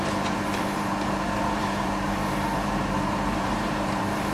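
Steady low hum with no distinct knocks or clicks: workshop room tone.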